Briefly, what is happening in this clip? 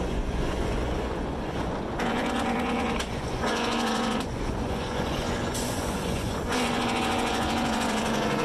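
Cabover semi truck's diesel engine through tall straight exhaust stacks, its Jake brake (engine brake) barking out in several bursts over a steady rumble.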